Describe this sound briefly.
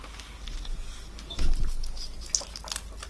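Boiled prawns being shelled by hand, their shells crackling and tearing in irregular bursts, with chewing of the prawn meat in between.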